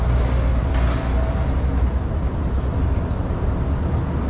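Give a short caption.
Road traffic: a steady low rumble of motor vehicles running, with no break.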